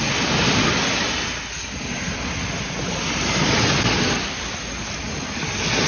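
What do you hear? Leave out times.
Surf washing onto a beach.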